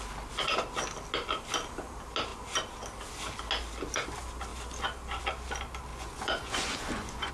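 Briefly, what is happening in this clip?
Irregular light clicks, clinks and knocks of assembly hardware as a bolt is worked at a wooden chair leg's mounting point to fix the leg to the chair frame; the leg is not fitting.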